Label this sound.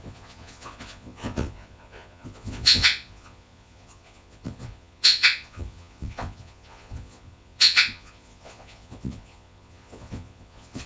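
clicker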